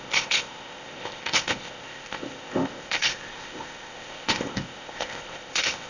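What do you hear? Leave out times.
HP Compaq Presario CQ61 laptop's plastic base and metal frame being handled and shifted, giving about ten irregular sharp clicks and knocks of plastic and metal parts.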